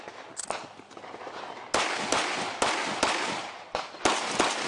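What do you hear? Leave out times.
Rapid pistol fire in quick strings of shots, each shot sharp with a short echo, broken by brief pauses between strings.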